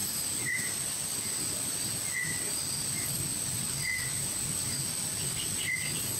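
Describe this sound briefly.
Riverbank insect chorus: a steady high-pitched drone of insects.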